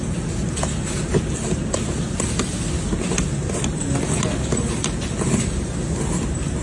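Steady low rumble with a dozen or so short, sharp clicks and taps scattered over it, the sharpest a little under three and a half seconds in and twice around four and a half seconds in.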